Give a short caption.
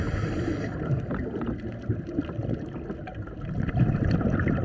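A scuba diver breathing through a regulator underwater.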